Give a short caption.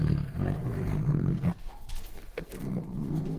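Tiger growling and roaring.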